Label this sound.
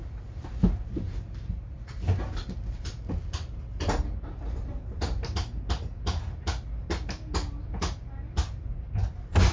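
door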